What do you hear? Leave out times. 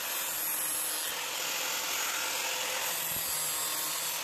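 Angle grinder with an abrasive disc running against the steel of a sickle blade being shaped into a karambit, a continuous grinding hiss.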